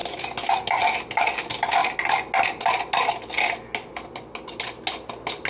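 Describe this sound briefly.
A stirring spoon clinking against a cup and the rim of a glass mason jar in an irregular run of sharp taps, some of them ringing briefly, as juice is scraped out of the cup into the jar.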